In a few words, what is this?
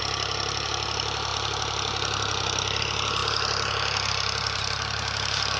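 toy motor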